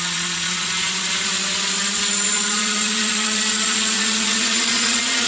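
Racing quadcopter's four 2204-size 2300 kV brushless motors spinning its propellers: a steady whine whose pitch rises slowly.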